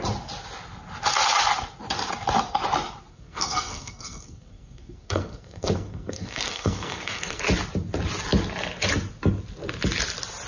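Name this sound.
slime mixing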